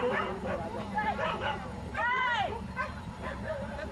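A dog yipping, with its loudest call about two seconds in: a high yelp that rises and falls in pitch over about half a second.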